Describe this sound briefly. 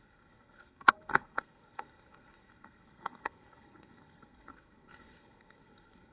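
Mountain bike jolting over a rough, stony track.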